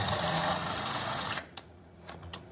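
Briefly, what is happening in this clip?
Cordless drill boring out a pilot hole in thin Corten steel plate with a larger twist bit.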